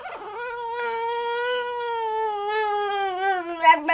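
A young child's long drawn-out vocal wail, one held note of about four seconds that slowly falls in pitch, breaking into shorter cries near the end.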